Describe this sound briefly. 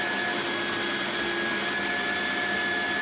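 Electric drum grater's motor running with a steady high whine as white cabbage is pressed down into the spinning drum and shredded. The whine shifts a little in pitch now and then as the load changes.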